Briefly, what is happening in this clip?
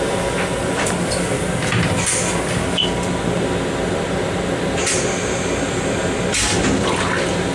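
Flush cycle of the LIRR M7 train restroom toilet.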